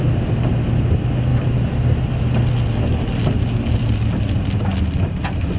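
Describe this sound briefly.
Car driving on a dirt road, heard from inside the cabin: the engine runs steadily with its pitch drifting up and down, over tyre and road noise, with a few sharp ticks.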